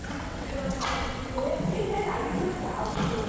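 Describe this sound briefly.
People's voices talking in the background.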